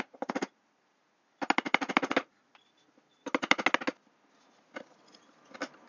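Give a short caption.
Hand chisel cutting into the corners of routed slots in reclaimed hardwood, squaring them off.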